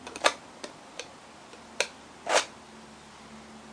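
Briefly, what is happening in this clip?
Palette knife tapping and dabbing thick acrylic paint onto a stretched canvas.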